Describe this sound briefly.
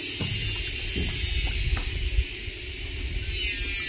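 Outdoor riverside ambience.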